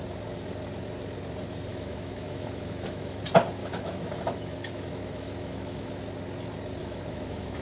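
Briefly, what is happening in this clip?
Wooden spatula stirring and tapping vegetables frying in a wok on a gas stove, over a steady hum.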